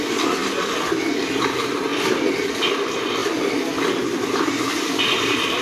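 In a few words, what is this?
milking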